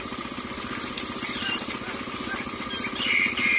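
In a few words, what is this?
myna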